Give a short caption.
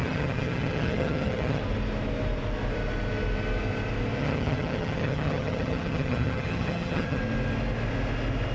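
New Holland tractor's diesel engine running steadily at road speed, heard from inside the cab as a constant low drone. Faint higher whines come and go above it.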